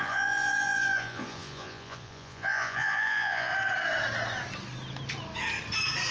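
A rooster crowing: three long crows, the first ending about a second in, the second starting near three seconds in, the third near six seconds.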